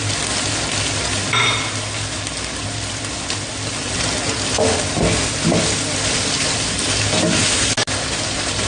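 Shrimp, sausage and vegetables sizzling in a wok while a wooden spatula stirs them through. A sharp knock comes about one and a half seconds in, with a few lighter knocks of the spatula against the pan later on.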